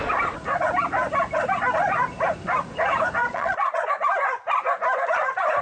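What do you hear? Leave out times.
A pack of hunting hounds baying and yelping.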